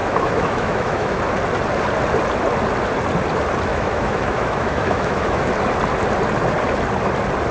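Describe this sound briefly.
River water rushing steadily over a shallow rocky riffle, an even, unbroken rush of noise.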